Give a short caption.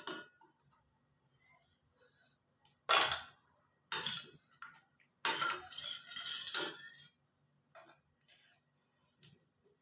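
A spoon clinking and scraping against a stainless steel bowl while red food colouring is stirred into liquid agar-agar jelly, in several bursts.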